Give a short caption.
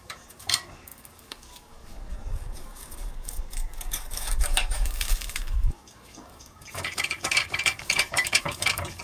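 Rusty steel tricycle parts being handled and worked on: scattered light clinks.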